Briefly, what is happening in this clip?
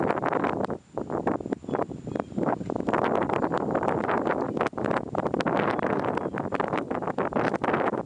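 Wind buffeting the microphone: a loud, gusty rush that swells and drops irregularly.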